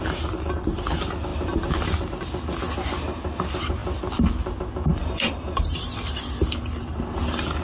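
Silicone spatula folding genoise sponge batter in a stainless steel bowl: soft wet scraping and slapping of the batter against the metal. Three sharp knocks against the bowl come about four to five seconds in.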